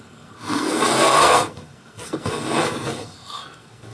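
Wilesco D4 toy steam engine's sheet-metal base scraping across a tabletop as it is turned by hand, with rubbing and handling noises. There is one loud scrape about a second in, then a quieter, longer rub.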